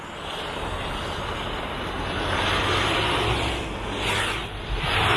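Pickup truck's engine revving under load as its tyres spin and churn through deep snow, the truck struggling for grip. The engine and the churning grow louder about a second in.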